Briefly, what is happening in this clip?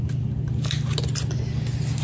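A picture book being handled and opened, a few short soft clicks and rustles of its cover and pages, over a steady low room hum.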